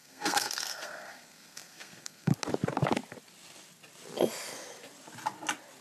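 Handling noise from a Bachmann Thomas toy locomotive being put back together and set on a wooden table. There are scattered clicks, a quick cluster of knocks about two to two and a half seconds in, and breathy rustles near the microphone.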